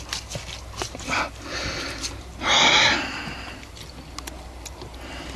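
Small clicks and rustles of hands working a jig lure free from a zander's mouth, hooked in the upper jaw, with one short breathy exhale about three seconds in.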